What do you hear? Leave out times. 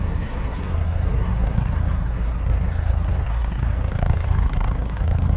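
Helicopter in flight: a steady low rotor beat under rushing engine noise.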